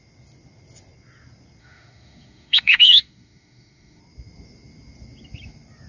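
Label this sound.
bulbul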